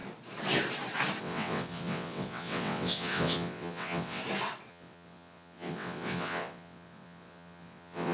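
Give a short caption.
Dogs play-fighting, the big dog mouthing the small dog's head without biting: irregular bursts of dog sounds and scuffling in clusters, with short lulls between them.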